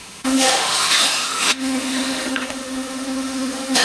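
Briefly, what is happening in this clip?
Taiyo jointer planing a wooden board: a steady machine hum under a harsh cutting noise as the board is fed over the cutterhead.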